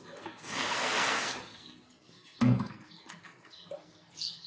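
A 19–20-litre bucket of water poured into a hollow in a dry heap of gravel, sand and cement mix, a rushing splash lasting about a second. Just under a second and a half later comes a single sharp knock, the loudest sound.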